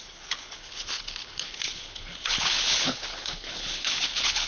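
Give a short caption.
Dry sticks snapping and clattering as they are broken by hand and stacked into a teepee of kindling, with dry fallen leaves crunching and rustling; many sharp cracks at irregular intervals.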